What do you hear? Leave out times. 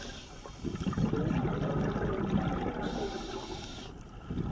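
Scuba diver breathing through a regulator underwater: a short hiss on each inhale.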